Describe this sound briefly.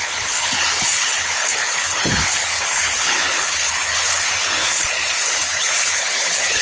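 Shallow river water running over rocks: a steady, even rushing hiss.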